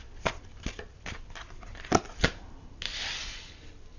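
Tarot cards being dealt from a hand-held deck and laid on a table: a quick run of crisp card snaps and taps, then a short hiss of a card sliding across the surface near the end.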